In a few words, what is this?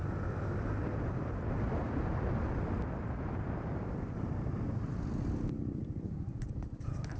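motorcycle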